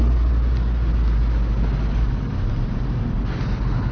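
Steady low rumble of wind and road noise heard from a moving bicycle, with a passing motor vehicle's engine hum fading out just after the start and a brief rush of hiss about three and a half seconds in.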